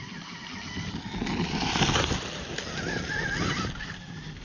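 Stark Varg electric dirt bike riding past, its motor whine wavering up and down over the noise of the ride; the sound swells to its loudest about two seconds in, then eases off.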